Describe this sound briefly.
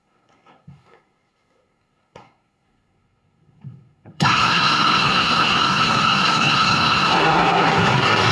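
A few faint handling clicks.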